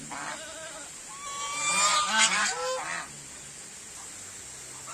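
White domestic geese honking: one call about half a second in, then a louder run of overlapping honks in the middle, dying away after about three seconds.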